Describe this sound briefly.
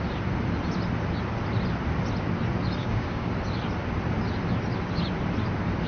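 Outdoor rural ambience.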